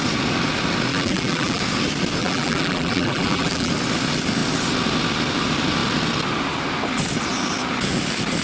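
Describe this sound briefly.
An engine running steadily.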